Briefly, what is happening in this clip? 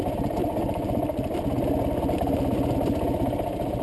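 Honda CRF450X four-stroke single-cylinder dirt bike engine running under the rider, muffled.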